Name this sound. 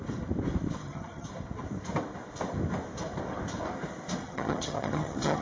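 steam locomotive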